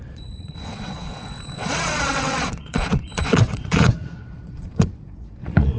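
Cordless impact driver running for about a second, driving a screw through a solar cable entry plate into the RV roof, followed by two loud sharp clicks and a softer one.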